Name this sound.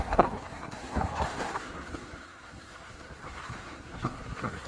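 wind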